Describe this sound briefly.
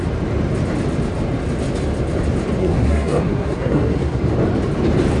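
Trans-Siberian passenger train rolling on the rails: a steady rumble with faint irregular clicks from the wheels.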